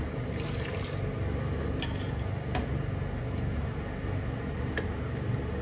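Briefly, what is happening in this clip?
Liquid bubbling at a simmer in a frying pan on the stove, a steady low rumbling hiss, with several sharp clinks of a utensil against the pan.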